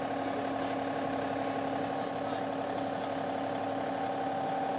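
John Deere 2038R compact tractor's three-cylinder diesel engine running steadily at raised throttle while working the backhoe.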